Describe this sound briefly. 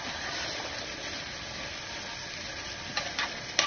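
Food frying in a pan, sizzling steadily.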